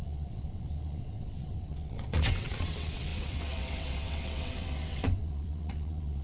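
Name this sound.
power window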